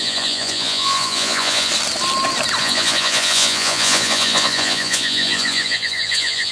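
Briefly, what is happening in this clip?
Forest birds singing, with trills and short whistled notes, over a wood fire crackling and a frying pan of chicken and vegetables sizzling.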